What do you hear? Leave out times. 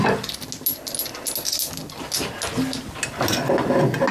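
Scattered metal clicks and clinks as a cast-iron traveling steady rest is handled and bolted onto a metal lathe's carriage, with hand tools and screws knocking on steel.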